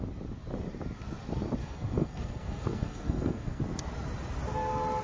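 Airbus A320neo jet engines giving a low, uneven rumble as the airliner moves along the runway, with gusts of wind buffeting the microphone.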